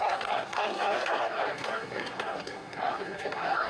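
A huddled group of football players shouting together, many male voices at once, with scattered sharp claps that are thicker in the first second.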